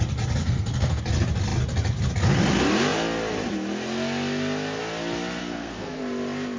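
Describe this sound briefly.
Chevrolet ZZ632 big-block V8 in an OBS Chevy pickup running with a choppy low rumble.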